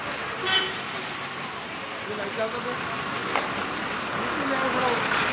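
Road traffic noise with people talking in the background, and a short vehicle horn toot about half a second in.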